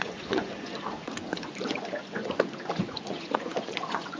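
Irregular light taps, clicks and small water slaps around a small fishing boat's hull, as the boat is moved on the water.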